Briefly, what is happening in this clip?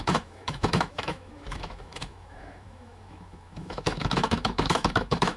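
Fast typing on a computer keyboard.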